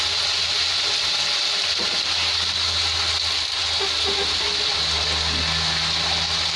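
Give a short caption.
Water poured into a kadhai of hot oil and frying rice, rushing and sizzling loudly.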